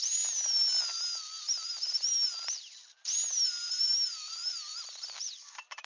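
Angle grinder cutting down a welded-on mild-steel tab on a Ford 8.8 rear axle's cast center section, its whine wavering in pitch as the disc bites. It stops briefly about two and a half seconds in, then grinds again until near the end, followed by a few light knocks.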